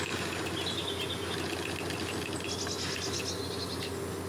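Mamod SE1 toy steam engine spitting and ticking irregularly over a steady low hum, as it gets up steam just before it starts running.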